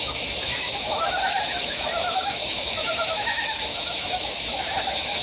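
Chorus of frogs calling in a shallow stream pool: several animals giving short trains of rapid croaks that overlap, a new call starting about every half second, over a steady hiss.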